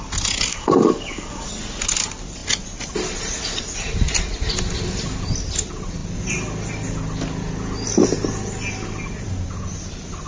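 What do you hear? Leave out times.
Knife cutting raw green mango, with sporadic crisp cuts and knocks as pieces drop onto a steel plate.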